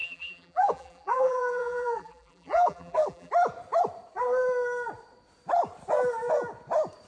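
Hunting hounds bawling at the foot of a tree with a bear up it: short chopped barks mixed with a couple of longer drawn-out bawls, the treed bark that tells the hunter the bear has climbed.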